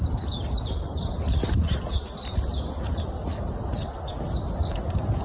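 A small bird calling a quick run of short, falling chirps, several a second, over low rumble from walking with the phone, with a single thump about one and a half seconds in.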